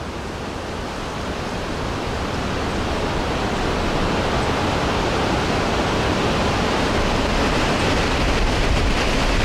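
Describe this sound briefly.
A rushing noise that swells gradually.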